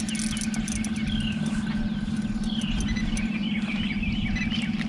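Small birds chirping and singing in short, repeated slurred notes, over a steady low hum.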